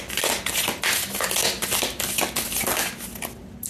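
A deck of tarot cards being shuffled by hand: a run of quick, irregular card clicks and slides that thins out near the end, as a card jumps out of the deck.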